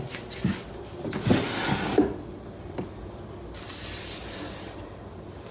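Objects being handled: a few light knocks and a sharper tap about one and a half seconds in, then a soft rustling hiss lasting about a second.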